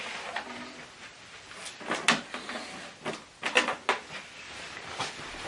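Power cables and plugs being handled on a tabletop: a run of light knocks and clicks, with several close together about one and a half to three and a half seconds in.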